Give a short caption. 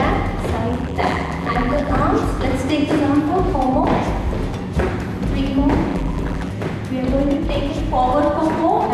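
A woman's voice talking throughout, over the thuds and taps of trainer-clad feet stepping on a wooden studio floor during an aerobics routine.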